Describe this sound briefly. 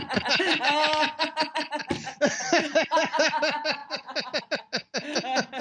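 Two men laughing heartily together in a quick run of ha-ha pulses with brief pauses, heard over a video call.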